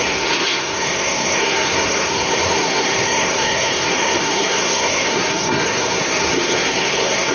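Steady hum and whine of a Dahlstrom single-tangent frame bender and its shop machinery, with a metal clack about half a second in and another around five and a half seconds in, as a roll-formed sheet-metal frame profile is slid into place and the bend begins.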